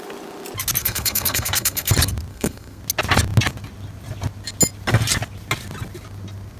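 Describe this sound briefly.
Metal parts of a cylinder mower's steel frame knocking and scraping together as it is taken apart.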